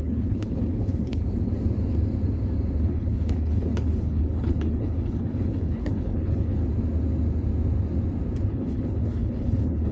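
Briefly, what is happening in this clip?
Cabin noise of an Airbus A320-family jetliner climbing after takeoff: the jet engines' steady low rumble heard from a window seat, with a faint steady hum and a few light clicks.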